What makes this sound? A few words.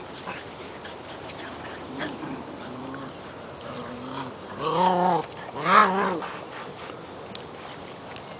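puppy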